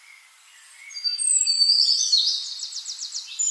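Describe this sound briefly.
Birds singing in scattered bursts of chirps and trills.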